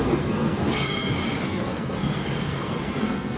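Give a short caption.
Qube freight train's covered hopper wagons rolling past with a steady rumble of wheels on rail.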